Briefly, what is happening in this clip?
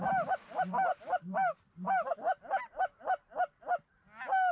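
Canada goose honking and clucking.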